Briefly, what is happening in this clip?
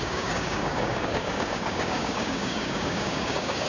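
Freight cars of a garbage train rolling past at close range: a steady, loud rumble and clatter of steel wheels on the rails, with faint wheel squeal now and then.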